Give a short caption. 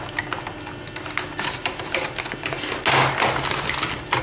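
Plastic case of a Sony VAIO VPCYB13KX notebook clicking and knocking as its palmrest cover is pried and lifted off the base, its clips letting go. The clicks are scattered.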